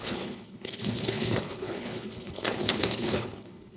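Hands crushing and crumbling a pile of dry soap chunks: a continuous crunchy crackling, with a few sharper cracks about three seconds in, dying away near the end.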